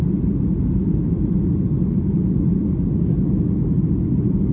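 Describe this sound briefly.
Steady low rumble of the jet engines and rushing air, heard inside the cabin of a Ryanair Boeing 737 climbing after take-off.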